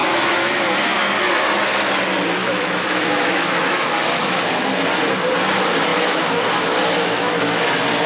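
Dirt late model race cars' V8 engines running hard around the dirt oval, several cars at once: a steady loud drone whose pitch wavers up and down as they power through the turns and down the straights.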